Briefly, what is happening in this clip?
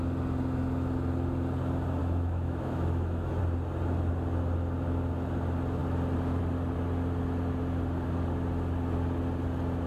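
Single-engine propeller plane's engine, heard from inside the cabin, going to full power for takeoff.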